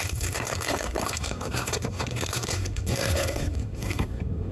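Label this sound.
foil wrapper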